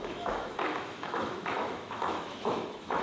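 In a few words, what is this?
footsteps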